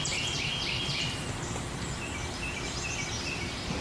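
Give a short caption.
Outdoor ambience: several songbirds chirping and trilling over a steady low rumble.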